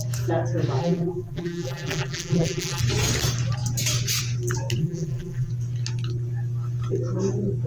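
A dog sniffing around a fleece blanket for small scattered treats, with a few sharp clicks of chewing and a stretch of snuffling in the middle, over a steady low hum and faint background voices.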